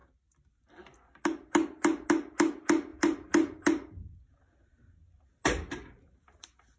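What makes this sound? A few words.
wooden spoon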